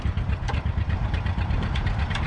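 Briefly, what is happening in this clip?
1943 Fordson Model N tractor's 4.4-litre four-cylinder petrol/TVO engine idling steadily after being started, an even low beat with light clicking clatter over it.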